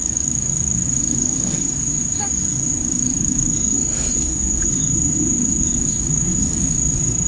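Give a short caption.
Crickets chirping in one steady high-pitched drone over a low, uneven rumble, with a few faint clicks.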